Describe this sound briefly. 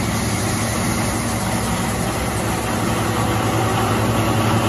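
Diesel engines of a Challenger 85C rubber-track tractor and a John Deere 9860STS combine running steadily under load, a continuous low drone, while the combine's unloading auger empties corn into the KINZE 450C grain wagon beside it.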